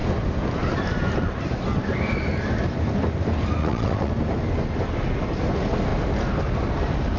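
Roller coaster ride heard from the train: steady wind rushing over the microphone with the rumble of the train on its steel track, and riders' voices shouting now and then.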